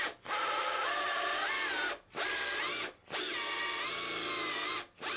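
Handheld air drill with a number 17 bit drilling out a rivet in a steel PSL rear trunnion. It runs in several spells broken by four brief stops, and its whine rises and dips in pitch as the bit loads up.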